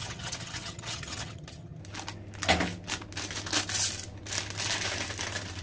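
Small shiny plastic snack packet crinkling and crackling as it is handled, twisted and pulled open by hand.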